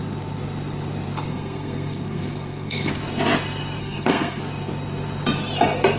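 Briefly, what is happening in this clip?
Kitchen utensils clinking and knocking.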